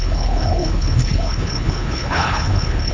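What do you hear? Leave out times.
Outdoor ambience.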